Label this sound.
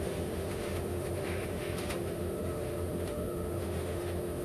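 masking paper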